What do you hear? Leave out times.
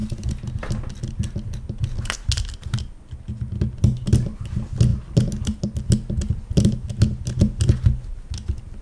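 Irregular plastic clicking and clattering from a screwdriver working the centre screws of a YuXin Little Magic 3x3 speed cube, tightening the spring tension, with the cube's pieces knocking as it is handled.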